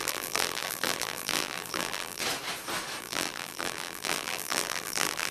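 Power loom running: a steady mechanical clatter of sharp knocks about three a second as the shuttle is thrown back and forth across the cloth.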